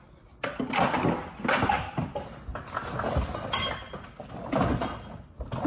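Rummaging through a cardboard box of tools and battery chargers. Hard plastic items knock and clatter irregularly as they are moved and dropped, starting about half a second in.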